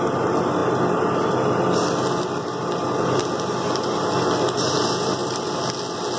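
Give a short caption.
Onions, capsicum and prawns frying in a steel kadai on an induction cooktop: a steady sizzle with the cooktop's faint electrical hum underneath, and a few sharp clinks of a spatula on the pan.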